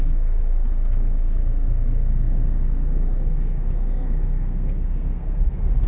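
Toyota Fortuner driving on a paved road, heard from inside the cabin: a steady low rumble of engine and tyre noise.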